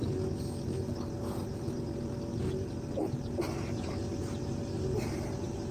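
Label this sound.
human grunt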